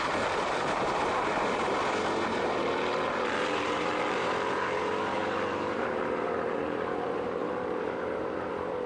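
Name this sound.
motorcycle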